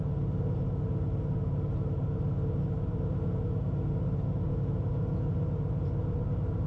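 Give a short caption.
Allis-Chalmers 7095 tractor's diesel engine running steadily under load as it pulls and powers a forage harvester chopping hay, heard from inside a sound-deadened cab.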